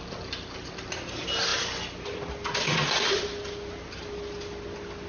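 Metal tape measure being handled and its blade pulled out, with two short scraping slides about one and a half and two and a half seconds in and a few light clicks.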